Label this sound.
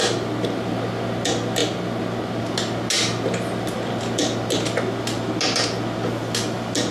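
torque wrench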